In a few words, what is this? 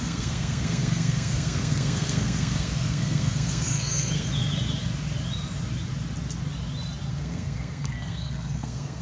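traffic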